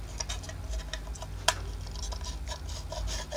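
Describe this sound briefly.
A metal pick scraping along the edge of a phone's front frame in quick, repeated rasping strokes, with short breaks between runs.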